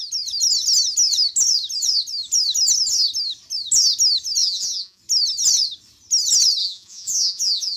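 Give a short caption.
A crowded cage of white-eyes (pleci) calling together: a dense, continuous chatter of short, high twittering chirps.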